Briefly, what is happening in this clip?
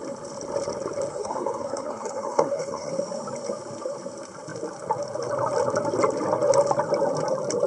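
Underwater sound of scuba breathing: exhaled air bubbling and gurgling out of a regulator, swelling and easing with each breath.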